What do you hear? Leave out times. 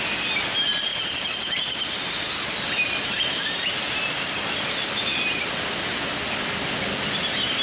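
Steady splashing of an artificial waterfall running down a rock face into a pond, with many small birds chirping over it again and again.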